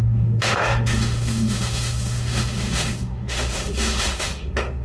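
Clear plastic bag of strawberries crinkling and rustling as it is handled, on and off for a few seconds.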